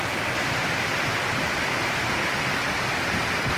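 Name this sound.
river rapids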